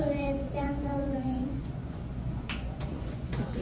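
A child's voice drawing out one long 'baa' like a sheep's bleat, fading out a little under two seconds in. A few light clicks and knocks follow.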